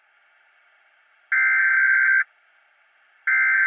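Emergency broadcast alert tones: two loud beeps of about a second each, two seconds apart, over a faint steady tone.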